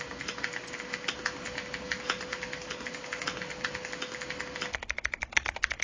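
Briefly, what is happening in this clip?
Fast, continuous typing on a clicky-switch Keychron Q1 mechanical keyboard: a rapid, unbroken stream of sharp clicks.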